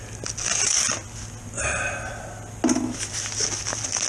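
Padded paper mailer envelopes crinkling and rustling as they are handled, in irregular bursts, with a short knock about three seconds in.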